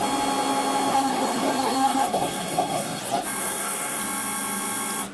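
CNC router's axis motors whining as the gantry is jogged from a handheld pendant in shuttle mode. They hold steady tones that shift pitch with the jog rate, sweep up and down for about a second in the middle, then settle at a new pitch and stop shortly before the end.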